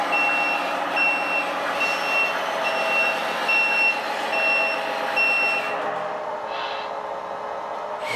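Onboard sound module of a LESU 1/14 Aoue ET30H RC wheeled excavator playing a simulated diesel engine running with a reversing alarm beeping steadily, a little faster than once a second. The beeping stops about six seconds in while the engine sound carries on.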